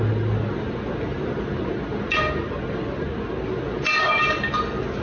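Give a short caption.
Metal spoon clinking against a pan while spooning out sauce.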